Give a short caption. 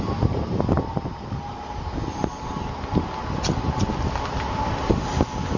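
Wind buffeting the microphone of a camera mounted on a slowly moving ride, an irregular gusty low rumble with rattly flutter throughout.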